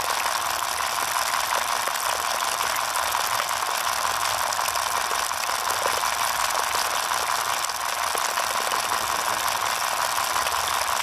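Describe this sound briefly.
Miniature model diesel water pump running steadily, a busy whirring with fine ticking and no deep engine note.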